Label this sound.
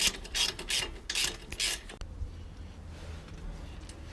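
ratchet wrench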